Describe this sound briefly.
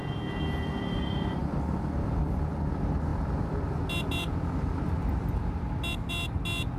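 Yamaha MT-15's single-cylinder engine running at cruising speed under loud wind and road rush.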